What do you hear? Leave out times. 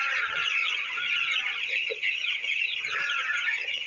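A large flock of young broiler chickens peeping and chirping all at once in a dense, continuous chorus.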